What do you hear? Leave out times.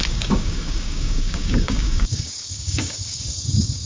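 Low rumble of handling noise with a few sharp clicks.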